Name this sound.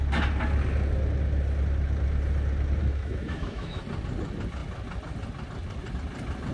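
diesel engine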